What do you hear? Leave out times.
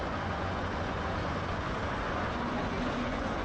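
ERF EC10 tractor unit's diesel engine running as the truck pulls away and drives off.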